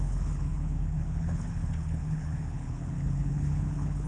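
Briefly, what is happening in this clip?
Off-road 4x4 SUV engine running at low revs as it crawls through a muddy gully, a steady low drone that swells and eases a little.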